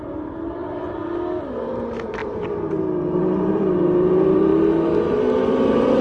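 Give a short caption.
Segway Ninebot electric go-karts driving up the street: a whine that rises and falls in pitch with their speed and grows louder as they approach.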